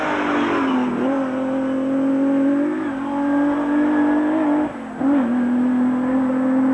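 Rally car engine at high revs: the car comes through at full throttle, with a change in engine note about a second in and a brief lift and throttle blip around four and a half seconds in, then holds a steady high-revving note.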